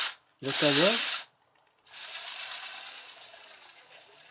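Bosch GSR 12-2 12-volt cordless drill driver running forward with the trigger pulled, its chuck spinning: a steady motor whine over gear noise that starts suddenly about two seconds in and slowly gets quieter.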